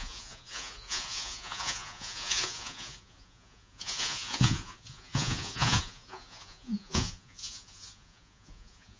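Close-up eating sounds: a woman chewing a mouthful and working a lump of sticky rice in her fingers, in irregular soft crinkly bursts with a few sharp clicks.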